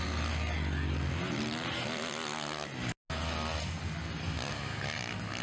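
Motocross bike engines revving hard, their pitch rising and falling as the bikes ride the dirt track. The sound cuts out for a moment about three seconds in, then the engines carry on.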